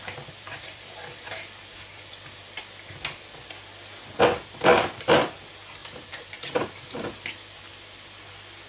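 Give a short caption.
A metal knife blade tapping and scraping against the inside of a milk-filled glass jar as it is worked down the sides to let the milk sink through the pickle. Scattered light clicks, with two louder clusters of knocks.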